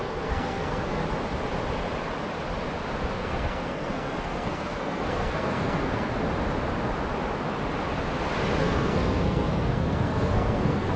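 Surf breaking and washing up the beach in a steady rush, a bit louder in the last few seconds, with wind buffeting the microphone.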